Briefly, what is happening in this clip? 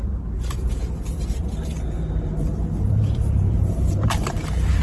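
Rustling, scraping and light knocks of someone moving about in a car seat and handling things, over a low steady rumble inside the car.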